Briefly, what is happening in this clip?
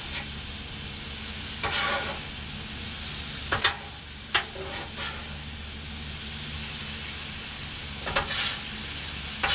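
Potatoes, zucchini and onions sizzling steadily on a hot flat-top griddle.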